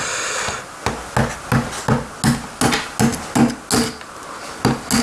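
A knife point tapping an eggshell again and again, about three sharp taps a second with a short pause past the middle, chipping a hole in the top of the egg.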